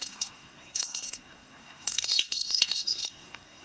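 Small metal bell inside a plastic cage toy jingling in several bursts as a rabbit noses and tosses it about.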